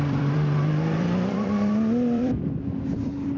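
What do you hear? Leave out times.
A string of rally cars on a loose gravel and mud stage, each engine revved hard, rising in pitch and dropping back at each gear change, with tyres scrabbling on the loose surface. The sound jumps abruptly several times as one car gives way to the next.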